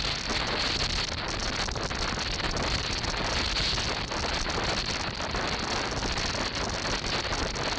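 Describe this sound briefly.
Loud, steady wind buffeting the microphone of a camera mounted on a kite buggy rolling along a beach.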